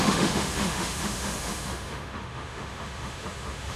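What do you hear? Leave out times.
Steam locomotive 477.043 'Papoušek', a ČSD class 477.0 tank engine, pulling away.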